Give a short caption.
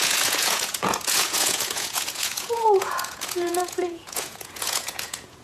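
Tissue paper crinkling and rustling as a silk pillowcase is drawn out of its box and unwrapped.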